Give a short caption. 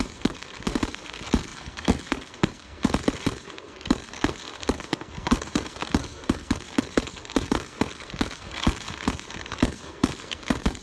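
Fireworks going off: a quick series of falling whistles over scattered bangs.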